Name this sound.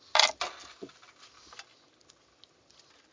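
heat gun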